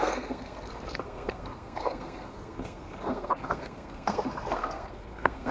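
Water splashing and sloshing in irregular bursts as a hooked pike thrashes at the surface while being landed, with a few sharp knocks of handling among them.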